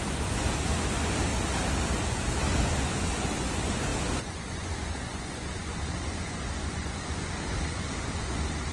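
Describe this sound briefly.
Steady, loud rush of the Berglistüber waterfall, a tall falls pouring into its plunge pool.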